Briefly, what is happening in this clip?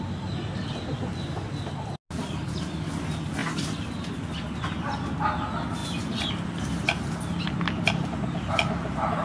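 Kitchen knife cutting pineapple on a wooden chopping board.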